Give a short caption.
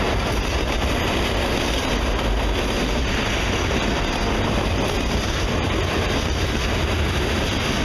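Freight cars of a passing mixed freight train (gondolas, covered hoppers and boxcars) rolling by on steel rails: a steady, loud rumble of wheels on track that does not let up.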